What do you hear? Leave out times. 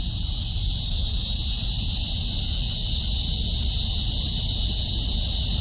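Steady, high-pitched chorus of insects, unchanging throughout, with a low rumble underneath.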